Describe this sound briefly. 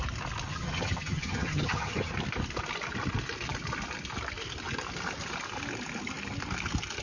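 Water trickling from a small pipe in a stone embankment wall and splashing into a pond: a steady, continuous splashing hiss, with a few brief low rumbles.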